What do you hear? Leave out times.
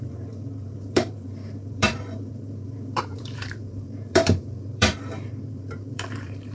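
Hot pudding liquid being ladled into small dessert cups: pouring and dripping, with about ten irregular sharp knocks of the steel ladle against the cups and pan, over a steady low hum.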